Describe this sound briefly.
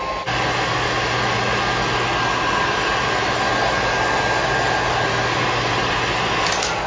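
Heat gun blowing steadily, as for shrinking heat-shrink tubing over speaker-wire joints.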